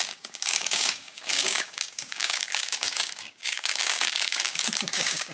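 A Pop Mart blind-box silver foil bag crinkling as hands handle it and open it to take the figure out. The crackling is irregular, with a short lull about three and a half seconds in.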